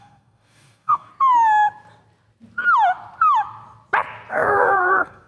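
Puppies whimpering and yipping: a string of short, high whines that each drop in pitch, with a longer, rougher cry about halfway through.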